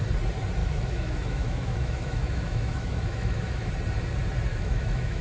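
Steady low rumble of a car driving on a paved road, heard from inside the cabin: engine and road noise.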